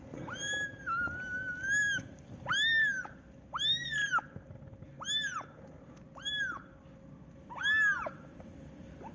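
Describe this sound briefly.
Young kittens mewing repeatedly in short, high-pitched cries that rise and fall.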